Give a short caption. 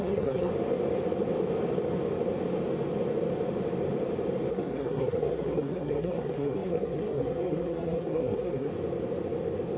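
Steady, loud roar of a car driving through a road tunnel, engine and tyre noise filling the space. It starts abruptly and cuts off suddenly.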